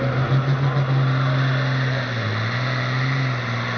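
Turbocharged farm stock pulling tractor's diesel engine running hard at high revs while hooked to the sled, blowing black smoke. The pitch stays steady and dips briefly about halfway through before coming back up.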